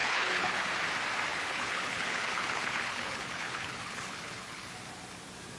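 Congregation applauding, the clapping dying away gradually over several seconds.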